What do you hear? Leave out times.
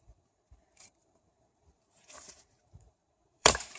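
Hatchet blows splitting short lengths of cedar on a stump chopping block.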